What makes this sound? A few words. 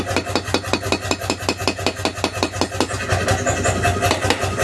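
power hammer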